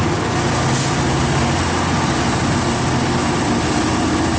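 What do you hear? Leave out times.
EMD GP49 diesel locomotive engine running steadily as it passes close by, a deep even hum with a steady tone over it.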